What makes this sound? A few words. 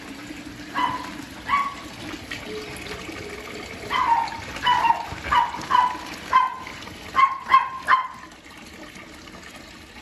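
pond water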